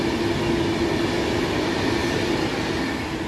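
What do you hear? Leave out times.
Trains running through on the line.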